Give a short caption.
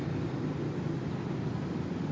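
Steady low outdoor rumble, even throughout.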